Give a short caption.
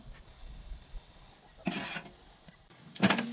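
Marinated chicken pieces sizzling on a hot grill grate, with metal tongs clinking sharply against the grate several times as the pieces are turned.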